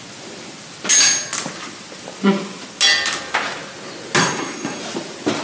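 Plastic glow-stick rings clattering as they are tossed and land: a string of about eight short, separate clacks and knocks, a few ringing briefly.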